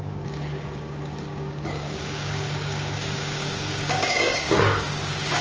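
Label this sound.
frying pan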